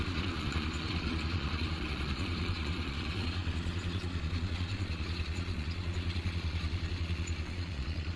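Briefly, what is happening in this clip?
Tractor engine running steadily under load while pulling a haybine mower-conditioner through standing hay, with the haybine's mechanism adding a steady clatter.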